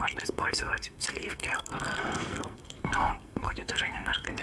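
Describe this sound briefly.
Close-miked chewing of shrimp fried rice, with wet mouth sounds and light clicks of a fork scooping from the pineapple shell.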